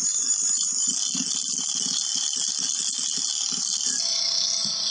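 Electric hand mixer running at steady speed, its wire beaters whipping chilled cream in a plastic bowl: an even motor whir with a light churning rattle. It stops abruptly at the end.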